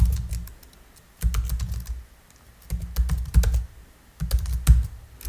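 Typing on a computer keyboard, in four short bursts of keystrokes with brief pauses between them, each burst carrying a dull low thud under the key clicks.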